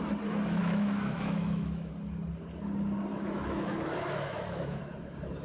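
A motor vehicle engine running, a steady low hum that shifts slightly in pitch, loudest about half a second in.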